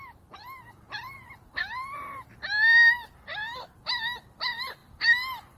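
Puppy crying on the leash: a run of short, high whines, about two or three a second, each rising and falling in pitch, the longest and loudest about three seconds in. It is crying in protest at being made to walk on the leash.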